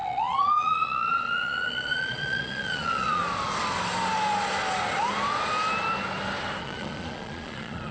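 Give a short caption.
Ambulance siren wailing.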